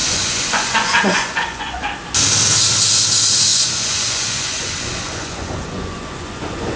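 Combination bench grinder and belt sander motor whirring with a loud hiss, winding down at first, then switched on abruptly about two seconds in and cut off again about a second and a half later, spinning down slowly. The power is being switched on and off through a gesture-trained smart plug.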